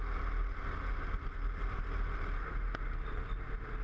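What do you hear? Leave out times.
Go-kart engine running hard at racing speed, heard close up from the kart itself.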